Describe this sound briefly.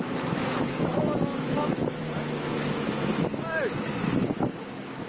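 John Deere 2030 tractor engine running steadily as it tows a trailer along the road, with tyre and road noise.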